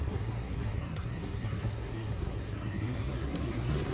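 Steady low rumble of road traffic, with motor vehicle engines running.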